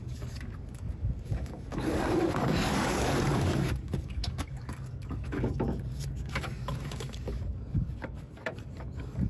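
Handling noise: a loud rustling scrape lasting about two seconds, starting about one and a half seconds in, then scattered light clicks and knocks.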